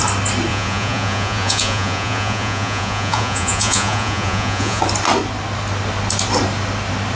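Computer mouse clicking while drafting in CAD: scattered short clicks, some in quick pairs, with one louder click about five seconds in, over a steady low hum.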